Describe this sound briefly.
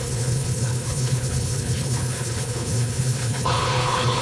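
Airbrush spraying thinned black enamel paint.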